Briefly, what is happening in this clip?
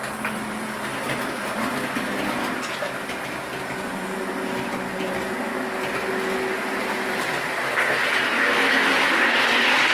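00 gauge model trains running on the layout.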